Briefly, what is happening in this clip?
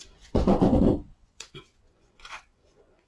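Masking tape being pulled off its roll, torn and wrapped around the taped joint of a bent willow ring: a few short peeling and tearing noises with pauses between.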